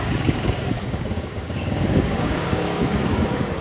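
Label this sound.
motor vehicle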